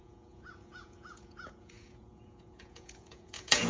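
A bird calls four times in quick succession about a second in. Near the end a click is followed by a sudden loud steady hum: the AC outdoor unit powers up as its disconnect is plugged in, and the newly fitted universal fan motor starts spinning a bare shaft with no fan blade.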